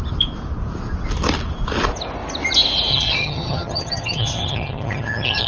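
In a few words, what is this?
bird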